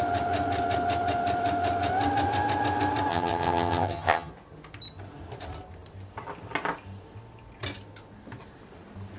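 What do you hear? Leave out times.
Brother computerised sewing machine stitching a fabric border strip onto a quilt top.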